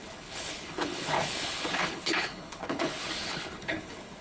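Plastic-cased Brother ADS-2500We desktop scanner being handled and turned around on a desk: a few sharp knocks and clicks, with scraping and rustling between them.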